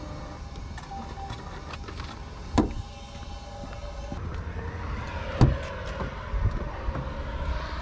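Footsteps and handling noises outdoors, with a sharp knock about two and a half seconds in and a louder thump about five and a half seconds in as a truck cab door is opened. A machine hum grows from about halfway.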